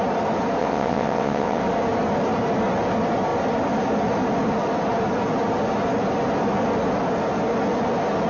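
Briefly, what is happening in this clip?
Steady, unchanging engine drone of an aircraft, with no breaks or changes in level.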